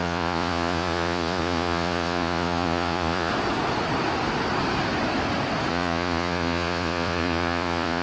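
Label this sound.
waterfall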